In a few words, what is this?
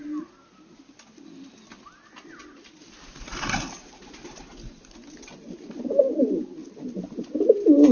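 pigeon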